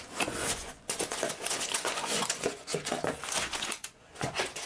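Plastic packaging crinkling and rustling as it is pulled out of an opened cardboard box, with cardboard flaps scraping, in quick irregular crackles and a short lull near the end.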